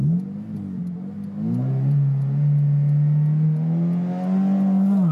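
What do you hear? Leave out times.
Honda S2000's four-cylinder engine revving while its rear tyres spin and screech in a burnout. After a brief silence, it pulls hard through the gears from inside the cabin, with the revs climbing and dropping at each upshift.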